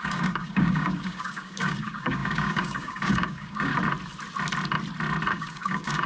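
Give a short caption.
Water rushing and splashing along the hull of a six-person outrigger canoe under way, with paddle blades dipping into the water at irregular moments.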